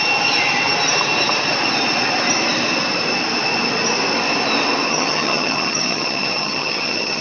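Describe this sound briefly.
Cicadas droning in a steady high-pitched whine, with short falling chirps scattered irregularly over it.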